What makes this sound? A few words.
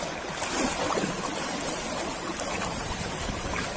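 ocean waves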